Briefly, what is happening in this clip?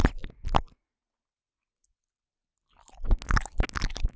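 Intense close-up wet mouth sounds into a binaural microphone's ear ("ear eating"): dense tongue clicks, smacks and licking crackles in long runs.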